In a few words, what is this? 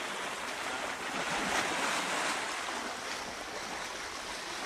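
waves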